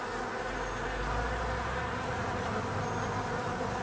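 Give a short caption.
Many flying insects swarming, a dense steady buzzing hum.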